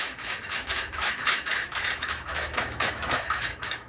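Rapid, uneven run of small ratchet-like clicks as a part on an anodised aluminium hookah stem is twisted by hand.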